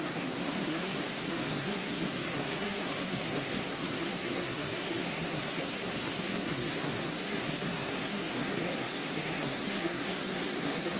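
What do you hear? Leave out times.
Steady rushing noise of flowing water, even and unbroken, with no other events.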